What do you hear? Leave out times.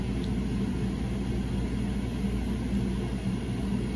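Steady low hum of the small electric motor in a rotating display turntable, with a constant hiss and no change in pitch.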